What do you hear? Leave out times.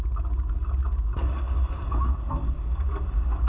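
Steady heavy wind buffeting on a camera microphone mounted on a Nacra Infusion F18 sailing catamaran, over the rushing and splashing of water past the hulls as the boat sails at speed.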